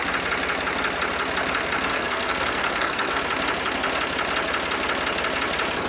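Diesel engine of a 1981 IMT 540 tractor idling steadily, with an even, rapid clatter that does not change.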